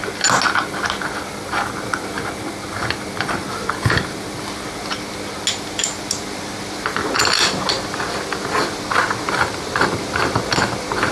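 Sharp metal clicks and taps of steel bolts and a hand socket driver against a chrome brake caliper as its bolts are set in and threaded down by hand. A louder clatter comes about half a second in and again about seven and a half seconds in, and a run of light quick ticks follows near the end.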